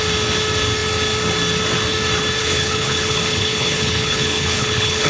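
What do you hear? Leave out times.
Power drill spinning a rotary dryer-vent cleaning brush through the duct.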